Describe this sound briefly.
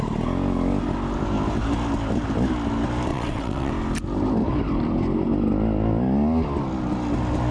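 KTM dirt bike's engine running and revving up and down as the bike is ridden.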